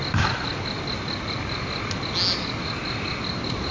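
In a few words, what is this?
hatchet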